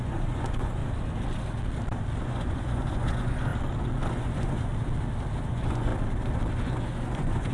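CNG auto-rickshaw's small engine running loud and steady as it drives, heard from inside the cabin, with a constant rushing noise over it.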